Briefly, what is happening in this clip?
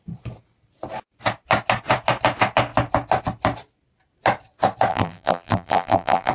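Kitchen knife chopping peeled cucumber on a wooden cutting board: a few slow, spaced cuts.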